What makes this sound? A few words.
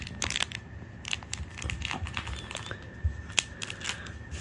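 dog chewing toy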